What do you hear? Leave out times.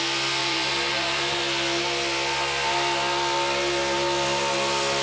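Engine of a modified Chevy pickup pulling truck running flat out under load as it drags a weight-transfer sled, held at high revs for the whole pull with its pitch nearly steady.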